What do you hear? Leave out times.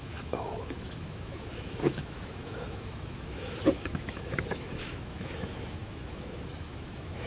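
Night insects, crickets, trilling in one steady high-pitched drone, with scattered light taps and scuffs on top.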